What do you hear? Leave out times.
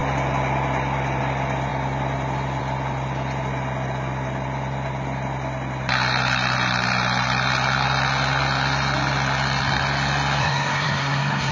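Sonalika mini tractor's small diesel engine running steadily under load while it pulls a cultivator through ploughed soil.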